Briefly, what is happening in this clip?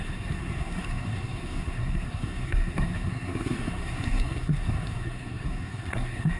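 Dirt bike engines running and blipping at low speed on a rocky trail climb.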